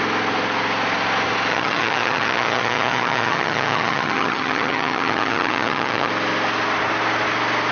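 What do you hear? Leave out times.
Car engines running at road speed as two cars drive side by side, under steady road and wind noise.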